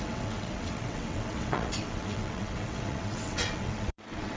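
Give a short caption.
Steady low mechanical hum of foundry machinery, with a few light clinks and knocks of metal on the mould boxes as molten iron is poured from a hand ladle.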